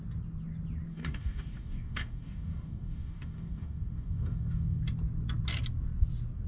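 Irregular clicks and ticks from a fishing rod and reel being handled and cranked, over a low steady hum, with faint bird chirps.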